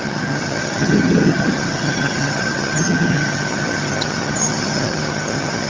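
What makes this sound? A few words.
wind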